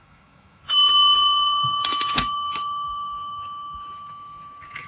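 Chrome desk service bell rung by a cat's paw: three quick rings about half a second in, then a few duller taps. After that the bell's tone rings on, fading slowly.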